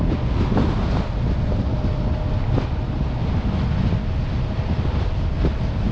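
A Toyota RAV4 driving slowly on a town street, a steady low rumble of road noise with wind buffeting the microphone.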